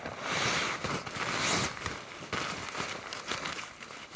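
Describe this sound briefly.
Crinkling and rustling of shelter fabric being handled.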